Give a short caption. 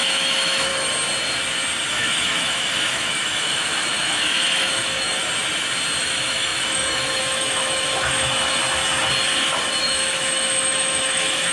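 Vacuum cleaner running with a steady whine, with a few light knocks along the way.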